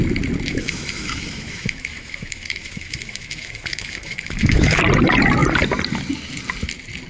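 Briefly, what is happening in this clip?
Scuba diver breathing through a regulator underwater.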